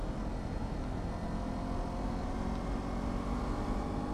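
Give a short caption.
Yamaha R25's 250 cc parallel-twin engine running through a Proliner TR1R slip-on exhaust, accelerating under way. The engine pitch climbs in each gear and drops sharply at four upshifts spread through the stretch.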